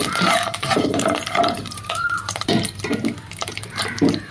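Whole spices (cinnamon, cloves, star anise, peppercorns, bay leaf) frying in hot oil for a tempering, crackling and popping in a nonstick pan while a spatula stirs them.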